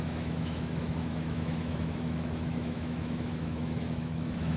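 Windy/Rita industrial axial exhaust fan running steadily: a continuous rush of air over a steady low hum.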